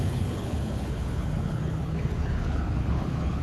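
Large diesel bus engine running close by, a low steady rumble that grows a little louder about one and a half seconds in as the bus moves off.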